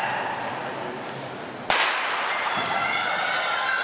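A single starter's pistol crack about halfway through, starting a sprint race, over steady crowd chatter that grows a little louder after the shot.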